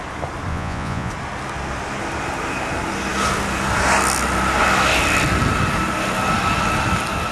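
Road traffic on a city street: a steady rumble of cars that swells as a vehicle passes close about halfway through, with a steady whine lasting a few seconds.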